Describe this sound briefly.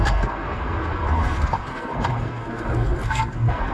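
Scattered light clicks and taps from handling the plastic base of a bathroom scale, its wires and small hand tools, over a low rumble.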